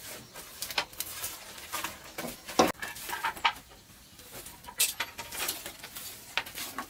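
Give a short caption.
A broom sweeping wood shavings across wooden floorboards in irregular swishes and scrapes.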